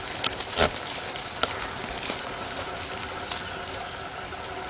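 Dry leaf litter and grass rustling and crackling under a spectacled cobra and a dog fighting, with a few sharp cracks, the loudest about a second in.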